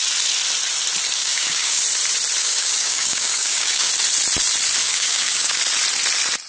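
Raw pork pieces frying in hot oil in a saj pan over a campfire: loud, steady sizzling that drops abruptly to a quieter sizzle near the end.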